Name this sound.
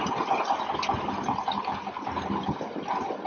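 truck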